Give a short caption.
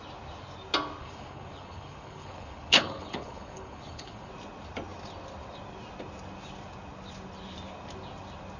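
Metal shims and washers clinking against the aluminum spring shackles and the leaf-spring pin as they are fitted by hand to take up side play: scattered sharp metallic clinks, some ringing briefly.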